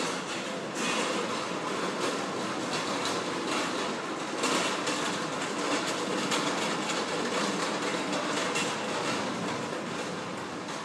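Loud, steady din of a busy airport terminal curb, thick with small clicks and rattles.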